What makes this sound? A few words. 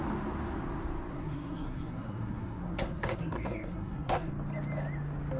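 traffic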